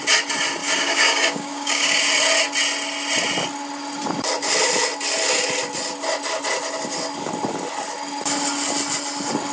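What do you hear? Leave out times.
Wood lathe running with a steady hum while a hand-held turning tool cuts the spinning glued-up blank of coloured wood panels.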